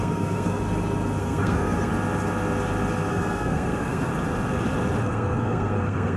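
SYIL X5 CNC mill at work under flood coolant: a steady hiss of coolant spraying onto the workpiece with the spindle and cutter running beneath it. A set of steady tones comes in about one and a half seconds in, and the hiss thins about five seconds in as the spray eases.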